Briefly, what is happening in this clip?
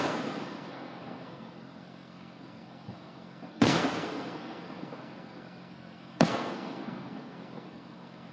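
Aerial fireworks shells bursting.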